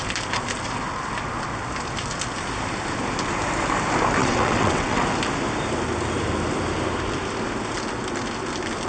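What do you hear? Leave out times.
Water spray hissing and crackling on a car's bodywork during a wash.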